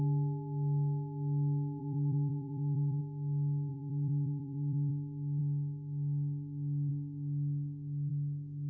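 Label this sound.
standing bell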